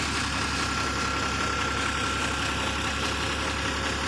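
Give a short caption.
Farmtrac tractor's diesel engine running at a steady speed, with no change in pitch or level, together with a steady mechanical rush.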